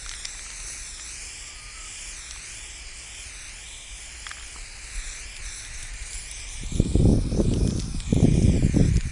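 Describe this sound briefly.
Aerosol spray-paint can hissing steadily as paint is sprayed onto a wall.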